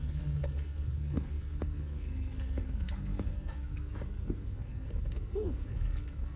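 Suzuki Jimny engine running at low speed, heard from inside the cabin, as the 4x4 crawls over a rocky riverbed. Scattered knocks and clatters from the tyres and body run through it.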